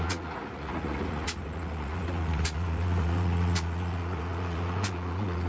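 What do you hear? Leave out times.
Crawler bulldozer's diesel engine running under load as it pushes dirt, its low drone rising and falling in strength several times.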